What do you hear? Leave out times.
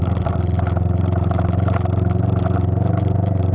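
Small motorcycle engine running as the bike rides over a rough gravel road, with the rattle of the bike jolting over stones.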